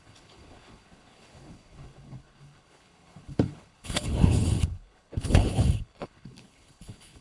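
Handling noise near the microphone: a sharp click, then two loud bursts of noise, each about a second long and half a second apart.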